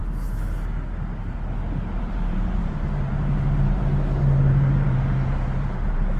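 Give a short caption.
Car engine idling, heard from inside the cabin as a steady low hum.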